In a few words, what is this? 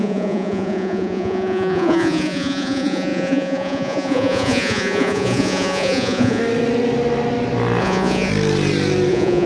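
motorcycle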